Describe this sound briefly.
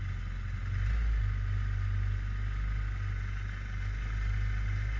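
Racing kart's small engine idling steadily, heard close from a camera mounted on the kart, with the level dipping and rising slightly now and then.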